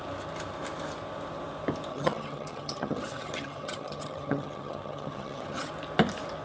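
A utensil pushing spaghetti down into a stainless-steel saucepan of water, giving scattered taps and knocks against the pan, the loudest near the end. A steady hum runs underneath.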